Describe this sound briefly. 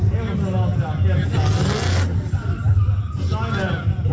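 BMW E30 drift car doing a smoky burnout and sliding, its engine revving up and down over and over while the rear tyres squeal.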